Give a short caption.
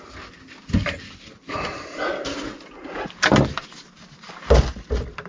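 Plumbing hand tools and pipe fittings being handled: scattered sharp knocks and clanks.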